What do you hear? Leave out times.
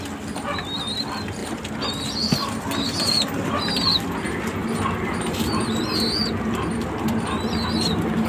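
A flock of domestic pigeons feeding on scattered grain: a low, wavering cooing runs throughout, with light pecking clicks.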